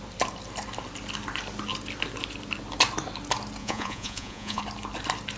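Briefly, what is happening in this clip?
A dog eating wet canned dog food from a ceramic bowl: soft wet chewing and licking, with frequent small clicks and crunches.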